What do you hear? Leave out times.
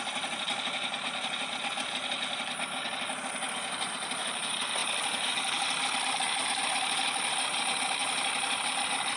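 Tohatsu 25 hp outboard motor running.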